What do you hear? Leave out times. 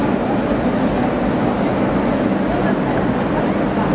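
Metro trains heard from inside and beside the cars. There is a continuous rumble of wheels on rails.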